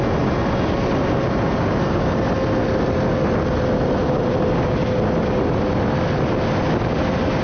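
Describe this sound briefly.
Motorcycle under way at a steady speed: a heavy wind rush on the microphone over a steady engine tone.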